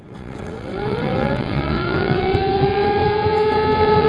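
Outdoor tornado warning siren winding up: a tone that fades in, rises in pitch over about two seconds and then holds steady, over a low rumble.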